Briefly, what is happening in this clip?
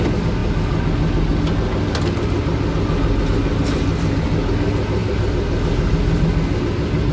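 Small fishing boat's motor running steadily at a constant speed while the boat is underway, with water and wind noise beneath.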